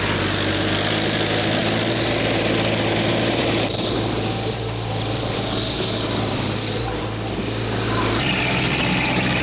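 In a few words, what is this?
skid steer engine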